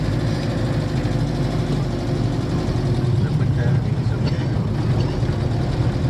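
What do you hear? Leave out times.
Camper van engine running steadily at low speed with road noise, heard from inside the cab as a constant low drone.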